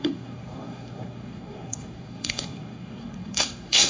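Duct tape being pulled off the roll in a few short rasping rips, the loudest near the end, with light clicks of handling before them.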